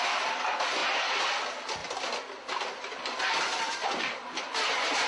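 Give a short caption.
Busy kitchen clatter: a dense run of knocks and clicks from utensils and cookware, with a steady noise underneath.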